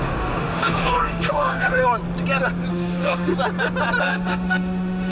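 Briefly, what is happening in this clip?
Citroën DS3's 1.6-litre petrol engine heard from inside the cabin at speed, over tyre and road noise.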